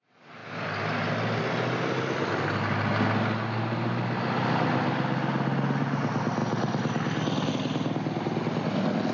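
Diesel engine of a large three-axle tipper truck running as the truck drives in; a low, steady engine note.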